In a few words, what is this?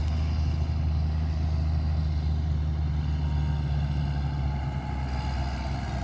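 tractor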